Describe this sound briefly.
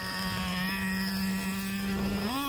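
Traxxas Slayer 3.3 nitro short course truck's small two-stroke glow engine running at high revs.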